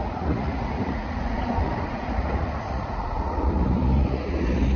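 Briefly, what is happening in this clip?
Diesel engines of large trucks idling and running slowly as they move in a queue and turn in.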